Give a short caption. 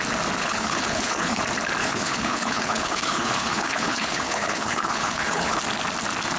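Beef short ribs braising in a pot of soy-based sauce, the liquid bubbling and crackling steadily as it reduces.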